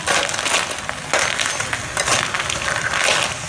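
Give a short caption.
Crab claws being stirred in a metal wok with a metal skimmer: the hard shells clatter and scrape against the pan in a dense run of irregular clicks.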